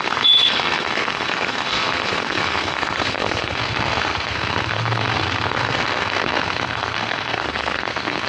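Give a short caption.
Steady rain pattering on leaves and the ground, a dense run of fine drops.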